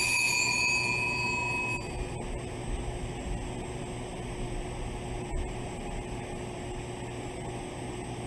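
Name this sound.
bell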